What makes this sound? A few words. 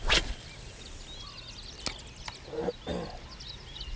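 fishing rod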